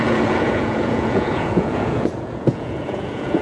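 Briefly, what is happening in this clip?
Motorized rail cart (motorodillo) running along the track: a steady rolling and motor noise.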